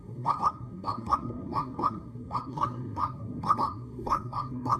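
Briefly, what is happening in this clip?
White-breasted waterhen calling.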